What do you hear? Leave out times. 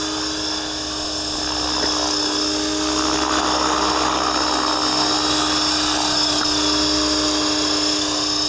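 Align T-Rex 500 electric radio-controlled helicopter flying.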